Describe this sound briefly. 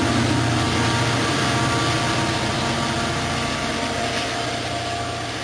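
NJ Transit GP40PH-2B diesel locomotive and its train moving away: the engine's steady drone and the rumble of the train fade gradually as it recedes into the distance.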